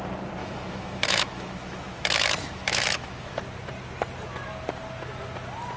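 Outdoor street ambience with a steady low engine hum and four short hissing noise bursts in the middle, plus a few faint clicks. Near the end a siren starts, rising in pitch and then holding.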